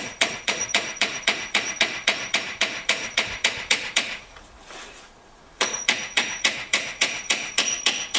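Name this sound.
hammer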